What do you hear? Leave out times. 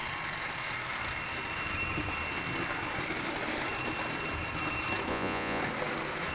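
A toy electric model train running round its track with a steady rattling rumble.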